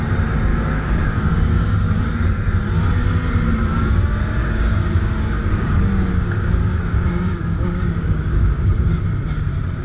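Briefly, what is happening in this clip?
Sport motorcycle engines running at road speed with heavy rumble and wind noise on the microphone, engine pitch rising and falling as the riders work the throttle.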